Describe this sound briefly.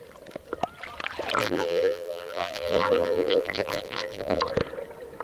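Sea water heard from underwater: muffled sloshing and gurgling air bubbles around the submerged camera, with many scattered clicks and knocks.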